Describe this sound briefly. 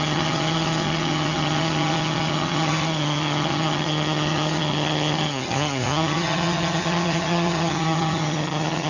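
Stihl MS 660 two-stroke chainsaw fitted with a ripping chain, cutting lengthwise along a larch log. The engine runs at high speed under load, its pitch dipping briefly and picking back up several times.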